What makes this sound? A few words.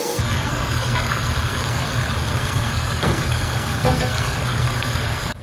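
frying food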